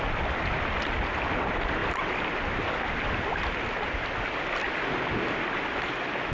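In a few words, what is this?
water lapping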